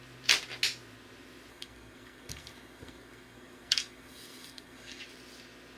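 A traditional bow shot: a sharp snap as the string is loosed, then the arrow striking the target about a third of a second later. A few lighter knocks and clicks follow, with one more sharp click about three and a half seconds in.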